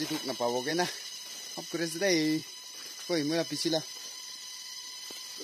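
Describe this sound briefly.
A man talking in short phrases, with pauses between them, over a steady high-pitched whine with even overtones that never changes.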